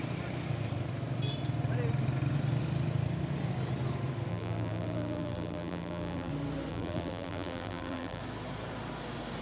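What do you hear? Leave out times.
Truck engines working hard up a steep, rough dirt climb, a steady low rumble with tyre and road noise, growing louder as the trucks come nearer, with people's voices alongside.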